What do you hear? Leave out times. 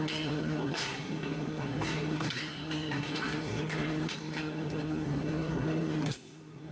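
Steel pieces clinking and knocking against a Vulcan anvil as they are handled and set in place, over a steady machine hum.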